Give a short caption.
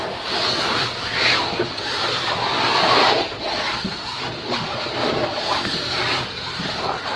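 Continuous rustling and rubbing noise from a handheld phone's microphone brushing against clothing during a climb down a staircase, with a few sharp knocks.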